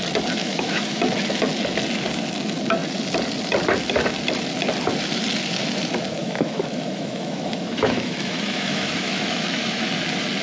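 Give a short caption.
Fried rice and vegetables sizzling in a nonstick skillet on a camp stove.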